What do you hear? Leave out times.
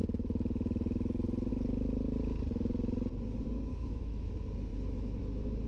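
Suzuki DR-Z400SM supermoto's single-cylinder four-stroke engine running under way, with heavy wind noise on the helmet-mounted microphone.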